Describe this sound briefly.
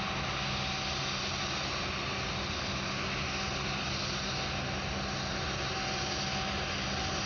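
Boeing 747-8's four jet engines on landing: a broad rushing jet noise that swells to its loudest around touchdown.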